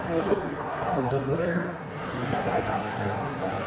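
A race announcer's voice over the PA, echoing and unclear in a large hall, mixed with the whine of electric RC buggy motors rising and falling in pitch as they speed up and slow down.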